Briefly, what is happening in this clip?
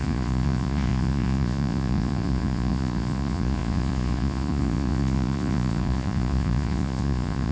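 Steady, low, rumbling background noise with no distinct events.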